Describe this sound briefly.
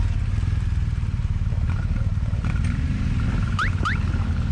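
Yamaha Ténéré 700 World Raid's parallel-twin engine running steadily.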